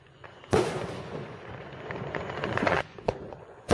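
Reloadable consumer aerial firework shells firing: a sharp bang about a second in and another just before the end, with a smaller report around three seconds. Softer hissing and crackling fill the gap between them.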